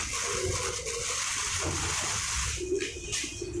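Plastic bag rustling softly as flour is shaken and emptied from it into a bowl, fading out after about two seconds, with faint low cooing in the background.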